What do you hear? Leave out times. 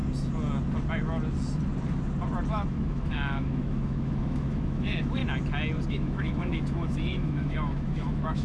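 Cabin noise inside a moving Morris Minor: the car's four-cylinder engine and road noise run steadily with a constant low hum.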